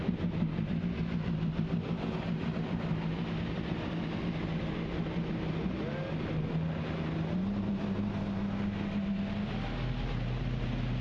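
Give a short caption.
Marine engine running steadily.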